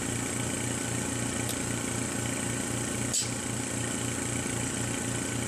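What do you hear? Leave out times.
Steady mechanical hum with a low drone and a faint high whine from the running Karl Suss MJB3 mask aligner setup. Four short sharp clicks stand out.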